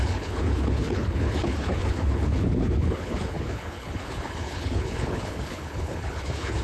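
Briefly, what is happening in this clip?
Steam-hauled heritage passenger train running on the line, heard from an open coach verandah: a steady low rumble of the coaches with wheels clattering over the rail joints.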